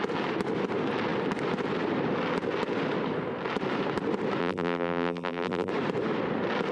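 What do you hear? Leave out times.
Aerial fireworks display.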